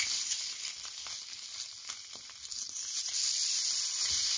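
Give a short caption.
Sausages on wooden skewers sizzling in a frying pan, with scattered clicks of the skewers knocking against the pan as they are turned.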